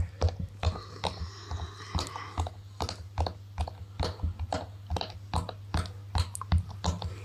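Silicone push-pop fidget toy having its bubbles pressed in one after another by fingers and a small plastic figure: a string of short, sharp pops, about three a second and irregularly spaced. A faint low hum runs underneath.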